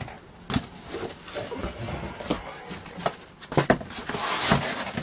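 Cardboard shipping box being opened by hand: a string of sharp knocks and scrapes as the taped flaps are worked loose. About four seconds in the cardboard flaps and bubble wrap rustle steadily.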